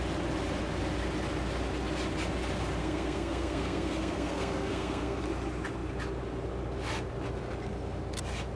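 Engines of the TP Marine K-13 boat idling steadily with a low hum and a steady drone, heard more muffled in the second half, with a few light clicks and knocks.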